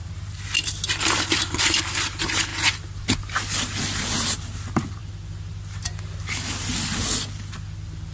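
A rubber-gloved hand scrunching and mixing coco peat into soil in a plastic tub: irregular dry rustling and crunching, busiest in the first half, with a couple of sharp ticks.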